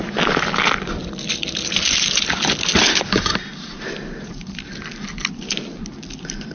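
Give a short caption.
Gravel crunching and scraping with rustling and clicks as the angler shifts about on a gravel bank handling a freshly landed striped bass.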